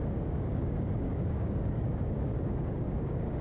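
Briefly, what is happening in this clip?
Piper Arrow single-engine propeller airplane in flight, its engine and propeller making a steady, loud drone with no change in pitch or level.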